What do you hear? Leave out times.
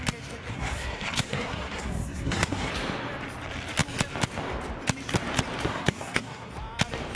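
Paintball markers firing.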